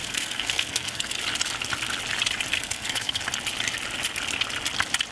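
Eggs frying in bacon fat in a frying pan: a steady sizzle with many small crackles and pops.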